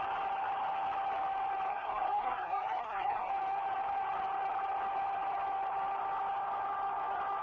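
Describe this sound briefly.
Argentine radio football commentator's drawn-out goal cry.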